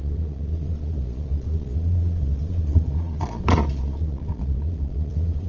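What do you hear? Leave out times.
A steady low rumble.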